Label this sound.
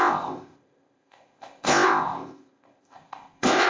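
air ratchet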